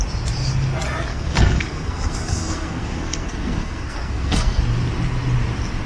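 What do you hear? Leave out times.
Street traffic.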